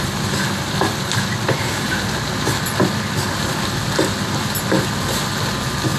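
Wooden spatula stirring squid and vegetable pieces in a non-stick frying pan, a few light scrapes and knocks against the pan about once a second, over a faint steady hiss.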